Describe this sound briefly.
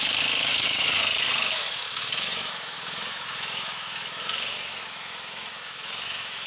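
Small engine of a large off-road motor scooter running as it is ridden over rough ground, its revs rising and falling.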